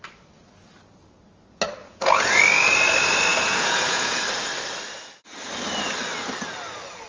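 Electric hand mixer switched on about two seconds in, its motor whine rising to a steady pitch as the twin beaters whip egg whites to stiff peaks. The sound breaks off a little after five seconds, then runs on with its pitch slowly falling as it fades.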